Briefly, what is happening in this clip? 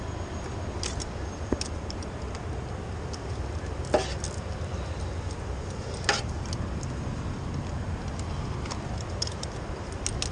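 Steady low rumble of wind and city traffic heard from high up a building. It is broken by scattered sharp clicks and taps.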